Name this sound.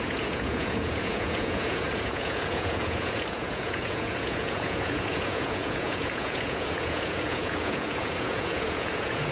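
rain on roof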